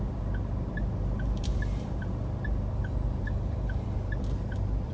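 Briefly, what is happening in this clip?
Car cabin in stop-and-go traffic: a low, steady engine and road rumble.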